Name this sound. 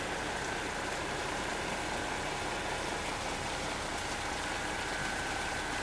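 fountain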